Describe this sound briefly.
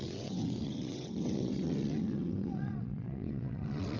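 230cc dirt bike engines revving as the bikes race past on the dirt track, several at once, their pitch rising and falling again and again as the riders accelerate and back off.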